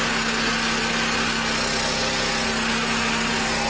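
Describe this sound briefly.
Drain-cleaning machine running steadily at a constant speed: an even droning hum with a hiss over it.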